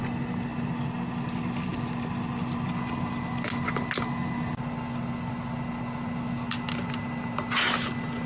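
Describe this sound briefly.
Handling of a cardboard box and plastic-wrapped packaging.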